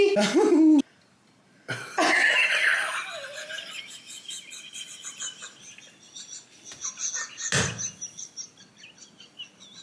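People laughing in loud bursts at the start, then fainter high twinkling sounds, with a single sharp knock about seven and a half seconds in.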